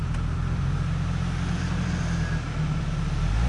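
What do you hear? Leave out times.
Off-road Jeep's engine running at low speed, revved several times; each rev rises and falls back in pitch.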